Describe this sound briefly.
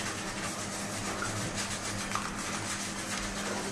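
Cake-decorating handling sounds: a plastic cream tub being knocked and scraped, and a metal palette knife scraping whipped cream across a sponge layer, as a string of short clicks and scrapes over a steady low hum.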